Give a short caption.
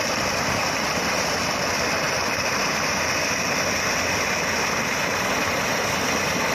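Sand-and-water slurry gushing steadily from a 168 mm dredge discharge pipe and splashing into a muddy pool of pumped fill.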